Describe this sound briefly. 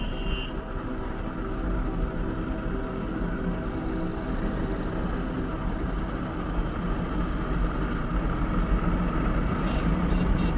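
A motorcycle riding in traffic, heard from the bike itself: a steady mix of engine, wind and road noise.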